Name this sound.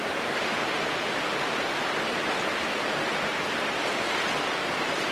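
creek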